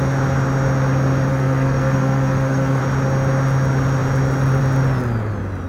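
Model airplane's motor and propeller running steadily in flight, a hum with a thin high whine over a rush of air. About four and a half seconds in, the pitch drops and the sound fades as the throttle comes back.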